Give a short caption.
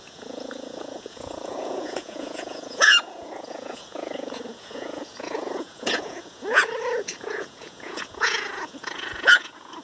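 Young puppies play-growling and yipping as they wrestle.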